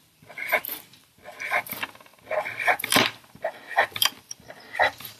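Black Sharpie permanent marker drawing small circles on paper: a series of short, faint strokes, about two a second.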